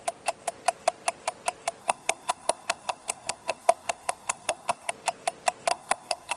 Old Pocketwatch Loop
Seamlessly loopable recording using a contactmicrophone on an old pocketwatch.
Ran it through a DBX 586 Vacuum Tube Preamp
chronometer, chronometre, clock, loop, loopable, pocketwatch, tick, ticking, time, watch